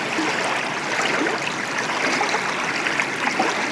Vyžuonos, Lithuania, river, birds
River flow, black woodoeckers, sunny winter day
Utenos apskritis, Lietuva, 13 February 2022, 15:50